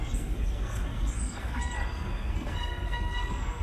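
Outdoor city-park ambience: a steady low rumble under faint distant voices. A sustained pitched tone comes in about halfway through and holds.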